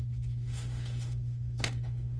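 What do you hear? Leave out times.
Paper dollar bills rustling softly as they are handled and tucked away by hand, with a few light taps, over a steady low hum.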